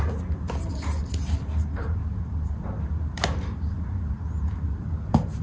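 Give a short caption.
Handling of a toy katana made of cereal-box cardboard and Lego: scattered light taps and clicks as it is picked up, turned and slid into its cardboard scabbard.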